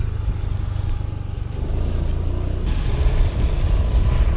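Motorbike running while being ridden, with a heavy uneven low rumble; the noise grows rougher and louder about three seconds in.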